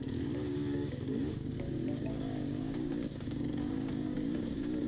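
Enduro motorcycle engine running loud, its revs rising and falling over and over as it is ridden.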